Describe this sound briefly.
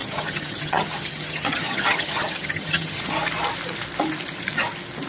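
Eggs frying in hot oil in a metal frying pan, sizzling.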